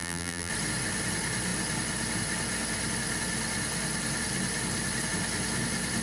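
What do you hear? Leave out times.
Chinese mini lathe running at about 300 rpm while a DCMT 070204 carbide insert takes an intermittent cut on a tool steel block.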